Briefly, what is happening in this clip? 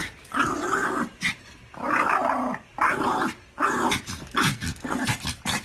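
Dogs vocalising across several short clips.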